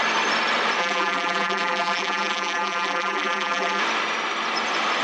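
Cabin noise of a Robinson R22 Beta II helicopter in cruise flight: the steady drone of its four-cylinder Lycoming piston engine and rotor. It eases slightly over the first couple of seconds and then holds even.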